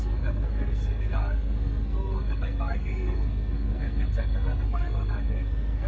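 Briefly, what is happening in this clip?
Helicopter cabin noise in flight: a loud, steady rumble from the engine and rotor, with a steady whine of several held tones above it.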